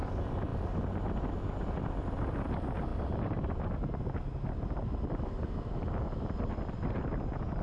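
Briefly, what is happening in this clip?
Yamaha motor scooter being ridden along a road: a steady low drone of the engine and road noise, with wind buffeting the handlebar-mounted microphone.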